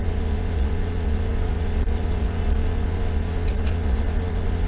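Steady electrical mains hum, a constant low buzz with its overtones, with one brief click near the middle.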